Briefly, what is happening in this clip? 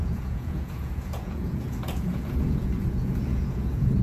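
Thunder rumbling.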